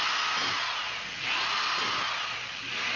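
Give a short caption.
Large corded electric drill boring a row of pilot holes through a polyethylene kayak deck. It runs in about ten separate bursts, one per hole, and the motor whine rises and falls in pitch within each burst. There are short pauses between holes, and the first and last bursts are the longest.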